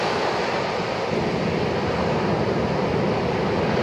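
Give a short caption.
North Sea surf breaking on a sandy beach.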